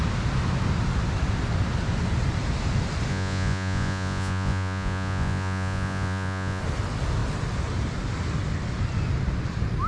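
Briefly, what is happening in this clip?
Wind buffeting the microphone over the steady wash of ocean surf on the shore.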